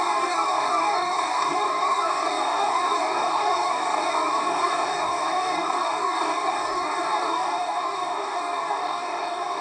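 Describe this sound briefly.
Diesel engine sound from the onboard sound decoder of a brass Gauge 1 V 160 pre-series model locomotive, played in load mode through the model's speaker.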